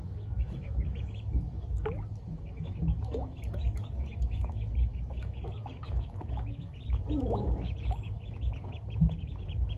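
A crowd of ducklings peeping constantly, many short high peeps overlapping one another.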